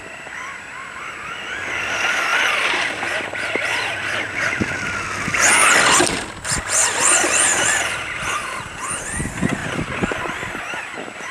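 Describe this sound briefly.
Brushless electric motor and drivetrain of a 1/10-scale RC truck (Traxxas Ford F-150 Raptor with VXL brushless system) whining as it drives past.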